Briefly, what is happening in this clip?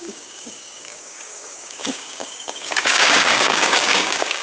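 Rainforest insects droning steadily at a high pitch.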